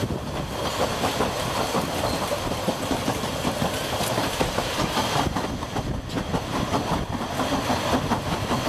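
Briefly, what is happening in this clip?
Narrow-gauge steam train running, heard from an open coach window: steady clatter of the carriage wheels over the rail joints with the working locomotive ahead.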